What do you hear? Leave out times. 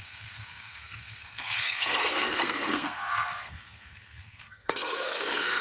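Oil sizzling steadily under boiled eggs and onion-pepper masala in a large kadai, as a long metal spatula stirs and scrapes the pan in repeated strokes. The stirring grows louder in a few stretches. It is the last frying of the dish before it is done.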